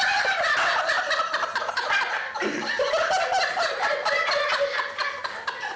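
Loud, high-pitched shrieking laughter that starts abruptly, pulsing rapidly, with a short break about two and a half seconds in.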